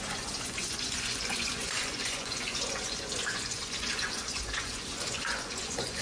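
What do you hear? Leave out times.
Eggs frying in a steel wok over a gas burner: a steady sizzle, with a few sharp taps and scrapes of the metal ladle against the wok.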